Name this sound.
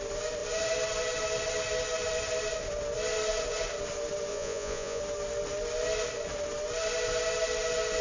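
steam whistle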